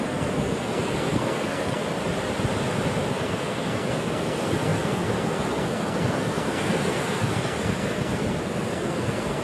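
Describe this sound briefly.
Ocean surf: waves breaking and washing in a steady, continuous rush.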